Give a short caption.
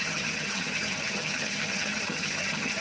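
Steady rush of running water in a koi pond.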